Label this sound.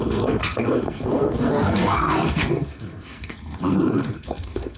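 dog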